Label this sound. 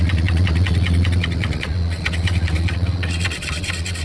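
engine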